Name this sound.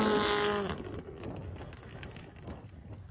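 rally car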